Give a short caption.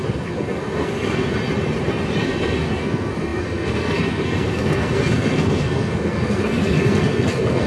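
Indian Railways passenger coaches passing close by: a steady rumble of steel wheels on the rails, with the clickety-clack of wheels over rail joints.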